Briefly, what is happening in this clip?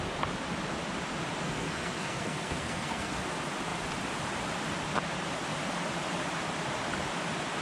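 Creek water rushing over rocks: a steady, even hiss of running water.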